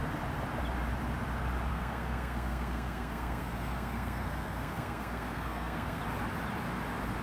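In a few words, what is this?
vehicle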